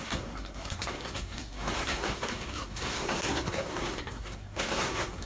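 Clear plastic bag rustling and crinkling in repeated surges as clothes are stuffed into it.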